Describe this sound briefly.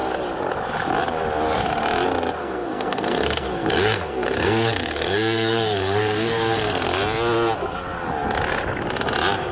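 Small two-stroke kids' dirt bike engine (KTM 50) revving up and down over and over as the throttle is opened and closed, with some clatter.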